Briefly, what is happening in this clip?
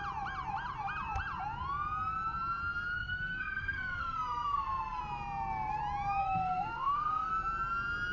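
Several police patrol car sirens sounding together.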